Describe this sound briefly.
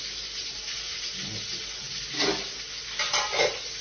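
Steel utensils and vessels clinking and clattering as a steel bowl is handled, with a few sharp knocks.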